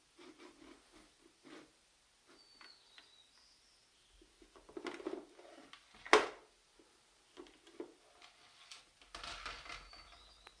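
Hard white plastic bowl being nudged and tipped by a cat on a wooden floor: scattered light knocks and scrapes, one sharp clatter a little after five and a half seconds in as it tips, and a longer scraping slide near the end.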